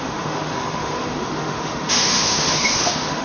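Volvo B6BLE single-deck bus running steadily on the move, heard from inside the passenger saloon. About two seconds in, a sudden loud hiss of compressed air from the bus's air system lasts about a second and dies away.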